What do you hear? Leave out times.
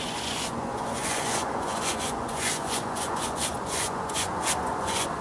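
Small brush scrubbing and dabbing stucco patch material onto a rough stucco column.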